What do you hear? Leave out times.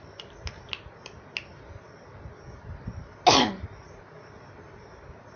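Sharp clicks.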